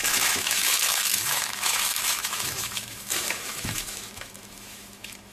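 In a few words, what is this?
cellophane wrapper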